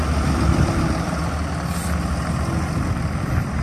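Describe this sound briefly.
Mercedes-Benz MBE 900 six-cylinder diesel in a 2006 Freightliner M2 truck running at raised revs.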